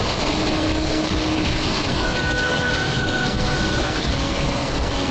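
Hoofbeats of a loose horse moving around an indoor arena, irregular soft thuds on the arena footing.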